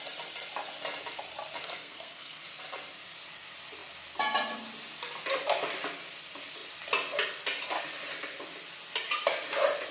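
A long spatula scraping and knocking inside a pressure cooker as chopped bottle gourd is tipped in and stirred into frying masala and chana dal, in irregular clusters of strokes over a faint sizzle.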